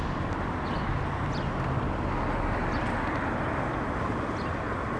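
Steady city-street background noise, with short, high bird chirps scattered through it.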